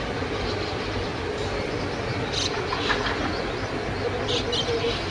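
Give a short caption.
Short bursts of rapid, pulsed chattering calls, several times, over a steady faint hum and an even background hiss.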